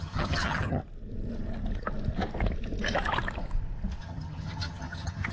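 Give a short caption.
Boat on the water.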